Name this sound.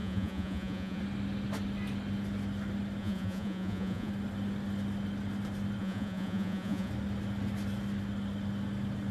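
dough machine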